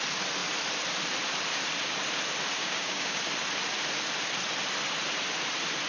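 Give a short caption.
Creek water pouring over a small waterfall in a steady, loud rush. The flow is heavy, swollen by rain running out of the lake's overflow.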